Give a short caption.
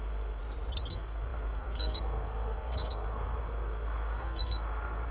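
Small songbirds chirping.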